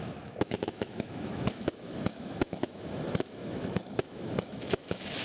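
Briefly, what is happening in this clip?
Fireworks going off all around: a dense run of sharp bangs and firecracker cracks over constant crackling.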